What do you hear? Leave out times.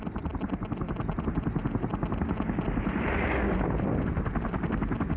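Motorcycle engine running while riding along the road.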